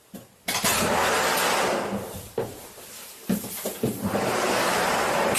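Side door of an ambulance's patient compartment opening with a loud clatter, a person climbing in with a few knocks and footsteps, then the door being shut with a loud bang near the end.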